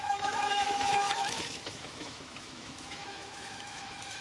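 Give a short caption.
Mountain bikes coming down a dirt trail and past close by, one after another, with tyres on the dirt and the bikes rattling.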